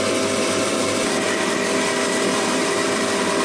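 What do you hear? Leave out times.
Band saw running steadily as it cuts a curve in a wooden panel, a constant machine hum over a hiss.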